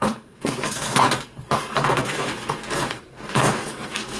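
Handling noise of a plastic parts bag rustling and metal hose clamps clinking as they are taken out and set down on a wooden table, in irregular bursts with one sharper knock about a second in.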